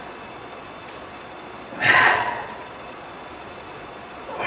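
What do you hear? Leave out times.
A person's breathing.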